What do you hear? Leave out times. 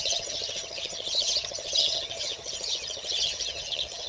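Many small birds chirping in a dense, continuous chorus, with a steady low hum underneath and a few soft knocks.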